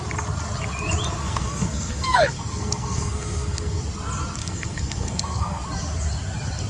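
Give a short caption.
Two falling squeaky animal calls.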